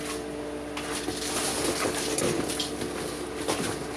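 Cardboard and plastic packaging rustling and scraping as a black plastic welding helmet is lifted out of its box, with one sharp knock about halfway through. A steady low hum runs underneath.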